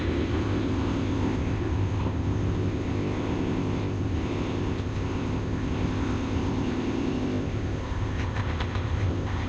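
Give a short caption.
1959 Ford Thunderbird race car's V8 engine heard from inside the cabin, running hard and climbing in pitch through the revs.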